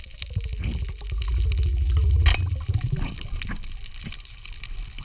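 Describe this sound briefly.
Underwater water noise picked up by a camera below the surface: uneven gurgling and sloshing with stretches of low rumble, broken by a few sharp knocks.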